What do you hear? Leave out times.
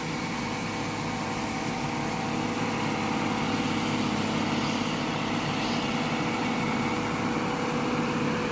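Plasser & Theurer 09-32 CSM track tamping machine working.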